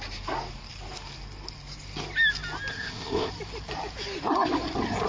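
A Great Dane grunting and growling as it plays with a cow, with two loud, short calls near the end.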